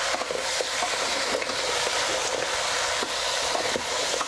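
Goat-head meat sizzling and crackling in a hot metal pot while it is stirred with a spatula, with many small clicks and scrapes. The meat has given off almost no water, so it is frying nearly dry.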